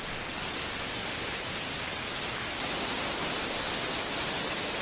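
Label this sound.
stream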